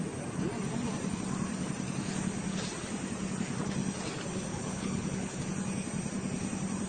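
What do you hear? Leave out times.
Steady outdoor hiss and hum.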